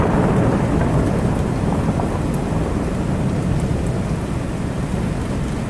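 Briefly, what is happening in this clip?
Steady rain with rolling thunder.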